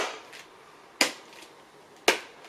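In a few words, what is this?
knocks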